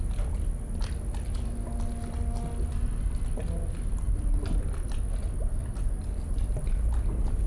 Niehler Hafen, Cologne, Germany - harbour, evening ambience
harbour Köln-Niehl, at water level, small waves hitting the body of a ship. a cricket. distant sounds of harbour work. heavy drones of a cargo train passing above me. quiet squeaking from the ship as it moves in the light breeze.
(Sony PCM D50, DPA4060)
Nordrhein-Westfalen, Deutschland, European Union, 18 July 2013